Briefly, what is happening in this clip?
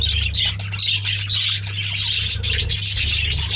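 Budgerigars chirping, chattering and squawking without pause, several calls overlapping, over a steady low hum.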